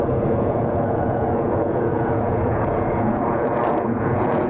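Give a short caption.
Jet aircraft flying overhead.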